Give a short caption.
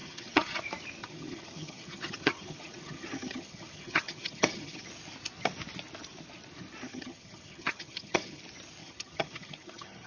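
Biryani rice boiling in an aluminium pot over an outdoor fire, with scattered small clicks and taps, over a steady high-pitched insect drone.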